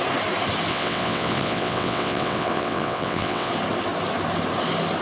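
Steady kitchen noise while batter cooks on a hot tawa: an even hiss with a faint low hum underneath, no knocks or clicks.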